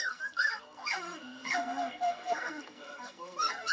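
A litter of three-week-old standard poodle puppies whining and squeaking, repeated short high-pitched cries overlapping one another, one held a little longer about two seconds in. The owner takes them for hungry.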